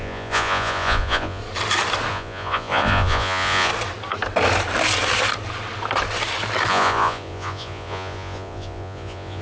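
Stiff-bristled brush sweeping snow off a rooftop solar panel: several separate swishing, scraping strokes that stop about six and a half seconds in.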